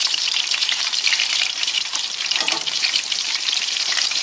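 Panko-breaded mangrove snapper fillets shallow-frying in hot oil in a pan, with a steady, dense crackling sizzle as they are turned over.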